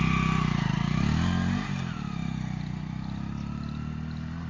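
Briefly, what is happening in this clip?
Hero Honda Splendor motorcycle's small single-cylinder engine revving hard as the bike pulls away.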